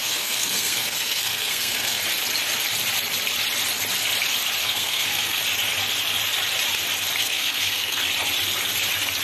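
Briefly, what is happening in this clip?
Raw marinated chicken drumsticks deep-frying in hot oil in a pan, freshly added: a loud, steady sizzling hiss of the bubbling oil.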